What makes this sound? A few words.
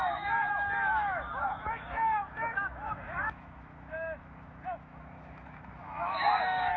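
crowd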